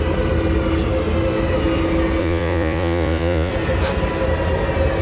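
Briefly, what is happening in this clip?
Steady low rumble of an airliner cabin in flight.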